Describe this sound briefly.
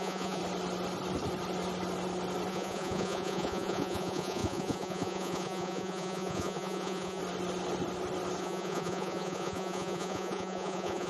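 An engine running steadily with a constant low hum, under the hiss of a pressure hose spraying disinfectant.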